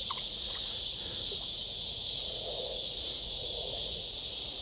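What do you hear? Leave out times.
Steady, high-pitched chorus of insects droning without a break, with a few faint clicks and soft rustles over it.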